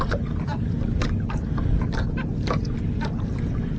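A small engine running steadily as a low rumble, with scattered light clicks and knocks on the boat.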